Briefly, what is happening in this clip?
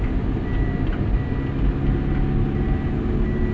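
A van's in-cabin warning beeper sounding a steady, evenly spaced high beep over and over, over the low rumble of the moving van's engine and tyres.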